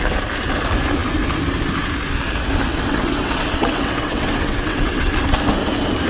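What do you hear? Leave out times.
Mountain bike rolling along a dirt singletrack: steady tyre noise on packed dirt and pine needles over a low rumble.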